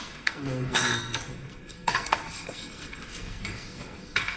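Cutlery clinking and scraping against plates during a meal: a string of irregular sharp clinks, with a brief voice about a second in.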